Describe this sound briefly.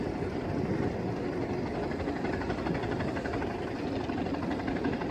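Steady low rumble of a large oil tanker under way, with wind buffeting the microphone on deck.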